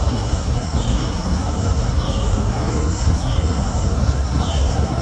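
A short high chirp that falls in pitch, repeated about once every second, over a steady low outdoor rumble.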